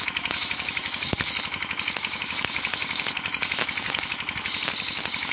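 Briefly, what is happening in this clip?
Manual stick (arc) welding on a steel rail.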